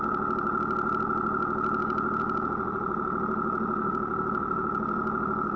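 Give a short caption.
Snowmobile engine idling steadily at an even pitch, without revving.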